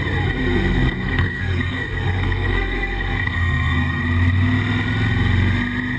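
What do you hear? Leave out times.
Suzuki DL650 V-Strom's V-twin engine and Akrapovic exhaust running under way, muffled by the camera's waterproof housing.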